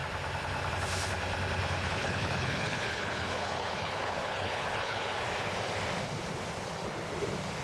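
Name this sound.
freight train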